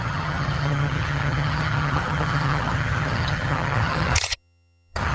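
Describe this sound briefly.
Steady background noise with no clear event, like distant traffic or outdoor ambience.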